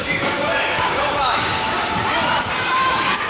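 Futsal ball being kicked and bouncing on a wooden sports-hall floor, under voices of players and spectators talking and shouting, echoing in the large hall. Two short high squeaks near the end.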